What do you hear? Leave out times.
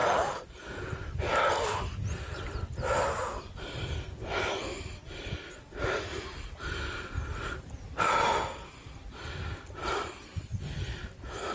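A person breathing hard and rhythmically.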